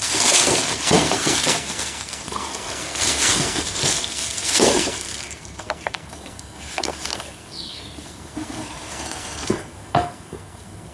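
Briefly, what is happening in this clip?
Thin plastic shopping bag rustling and crinkling in several bursts as a boxer puppy noses and tugs into it, with a few sharp knocks. Later come scattered sharp clicks and a few short high chirps.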